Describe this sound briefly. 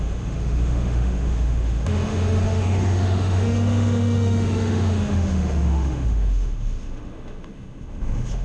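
Willys CJ-2A jeep's four-cylinder engine working under load off-road, revving up and easing off several times as it climbs steep dirt piles.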